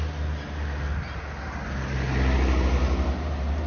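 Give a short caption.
Heavy diesel trucks climbing a steep grade.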